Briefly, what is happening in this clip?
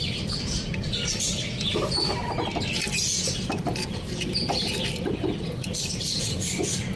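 Chickens clucking softly in short, scattered calls among many quick clicks and rustles from pecking and scratching at the ground and a clay pot.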